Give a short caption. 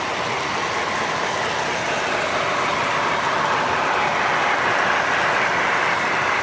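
O-gauge model train cars rolling past on metal track: a steady rolling rumble of the wheels.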